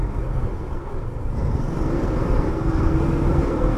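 Motorcycle riding at road speed under heavy low wind rumble on the microphone. A steady engine tone comes up about one and a half seconds in.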